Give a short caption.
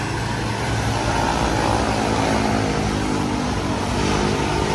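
City road traffic, with cars and motorcycles passing one after another. The engine hum swells and fades several times.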